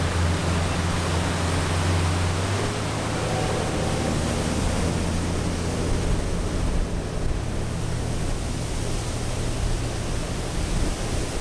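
Loud steady rushing noise with a low steady hum underneath.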